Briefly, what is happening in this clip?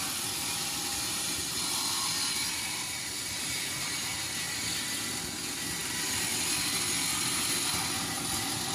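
Steady, loud low rumble of workshop machinery.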